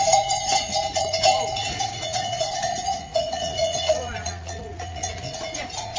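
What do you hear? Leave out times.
Bells on a herd of goats clinking and ringing steadily as the goats move about.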